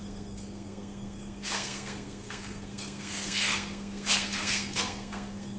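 Three or four short rustling, scraping noises over a steady low hum.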